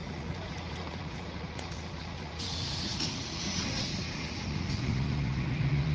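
City bus engine idling at a stop, then a pneumatic hiss with a sharp clunk about three seconds in as the air-operated doors close. Near the end the engine note strengthens as the bus pulls away.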